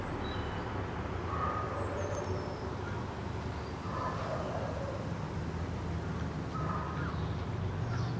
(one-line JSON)
{"title": "Contención Island Day 13 inner west - Walking to the sounds of Contención Island Day 13 Sunday January 17th", "date": "2021-01-17 09:25:00", "description": "The Poplars\nStand in a corner\nin front of a purple-doored garage\nTwo cars appear\nto park along the alley\nHerring gulls cry", "latitude": "55.00", "longitude": "-1.62", "altitude": "69", "timezone": "Europe/London"}